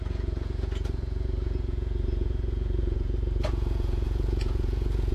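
Car engine idling steadily, a low, even hum, with a few faint clicks over it.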